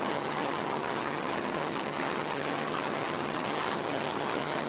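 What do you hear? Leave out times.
A car driving at highway speed: steady tyre and wind noise, with a few brief louder hisses.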